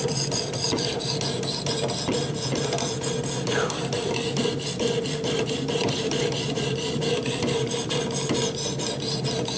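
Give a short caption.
800-grit abrasive of a Work Sharp Professional Precision Adjust sharpener stroked back and forth along a clamped steel knife edge.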